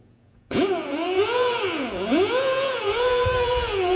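Air die grinder with a wire wheel brush starting up under a second in and running slow, its whine rising and dipping as it is throttled and pressed against the aluminium cylinder head, scrubbing corrosion and exhaust carbon off the manifold face.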